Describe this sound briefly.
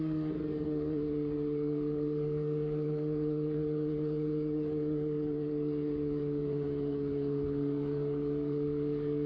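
Kawasaki ZX-25R 250 cc inline-four running through an aftermarket DX Generation Prorace exhaust with the dB killer removed, heard onboard while cruising at fairly steady revs.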